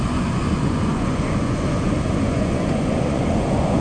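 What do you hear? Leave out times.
Ocean surf breaking and washing up the beach in a continuous rush that swells and eases as the waves come in, with wind rumbling on the microphone.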